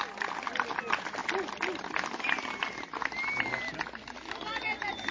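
Scattered clapping from a crowd of children and adults greeting the tournament winners, with voices chattering and a few high calls over it.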